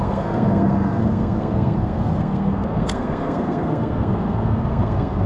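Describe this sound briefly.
Steady low rumble of wind and water on open water, with a faint engine hum coming and going underneath.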